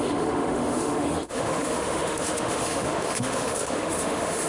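Australian Shepherd puppies scuffling with toys on gravel and a plastic play mat: small scratches and clicks over a steady hiss, with one sharp knock about three and a half seconds in.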